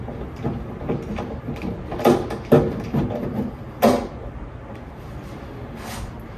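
Screws being fitted into the back of an A&D GX-7100LTD cassette deck's cabinet with a screwdriver: small clicks and scrapes, with two sharp knocks about two and four seconds in.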